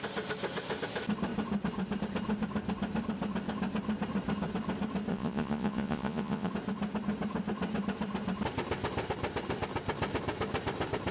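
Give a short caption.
Antique engine running with a fast, even beat; the sound changes abruptly a few times.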